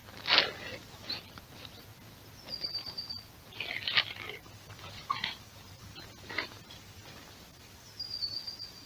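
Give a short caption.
Bivy bag fabric and a plastic ground tarp rustling and crinkling in irregular bursts as the bag is handled and spread out.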